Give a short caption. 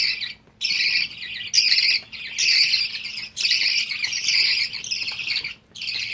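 Budgerigar chicks calling during hand-feeding.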